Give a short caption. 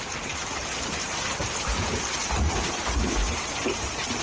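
Floodwater sloshing and splashing around a makeshift raft being poled along and a dog swimming beside it, over a steady wash of water.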